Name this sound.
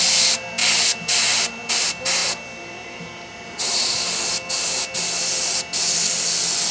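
airbrush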